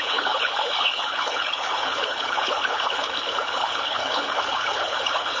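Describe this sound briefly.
Steady rushing of the Yellowstone River flowing.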